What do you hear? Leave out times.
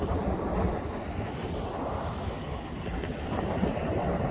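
Jet airliner engines running as a steady, deep rumble, with wind buffeting the microphone.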